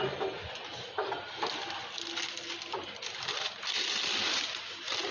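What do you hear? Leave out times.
Rubbing and rustling with scattered clicks and knocks as hands handle a plastic-wrapped metal door pull handle against a wooden door.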